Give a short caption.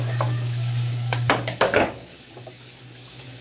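Kitchen tap running into a sink while dishes are washed.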